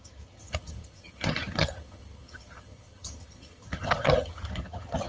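Computer keyboard typing: scattered single keystroke clicks, with a louder run of keystrokes about four seconds in.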